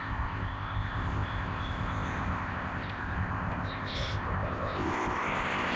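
Street traffic noise, with a car approaching and passing near the end, its engine and tyre noise growing louder.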